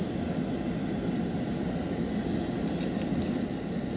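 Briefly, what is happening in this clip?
Steady low hum, like a fan running, with a few faint small clicks now and then.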